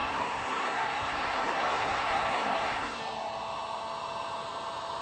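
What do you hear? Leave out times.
Drillmaster heat gun blowing a steady rush of hot air at a plexiglass sheet being softened for bending.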